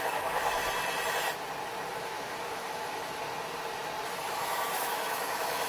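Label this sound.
power tool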